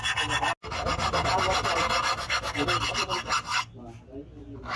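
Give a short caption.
Round hand file rasping back and forth in the scalloped spine of a leaf-spring steel knife blade, steel on steel, in runs of strokes with short pauses between them.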